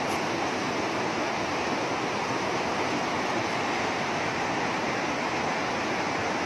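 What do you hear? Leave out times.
Steady rush of river water flowing over a rocky bed, an even hiss with no breaks.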